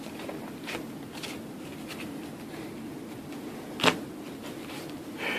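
Sleeved trading cards being handled and placed on a playmat: a few faint taps, a sharper click about three and a half seconds in, and a short rustle near the end.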